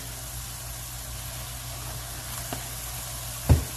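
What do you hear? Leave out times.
Ground meat sizzling faintly in a skillet, a steady low hiss.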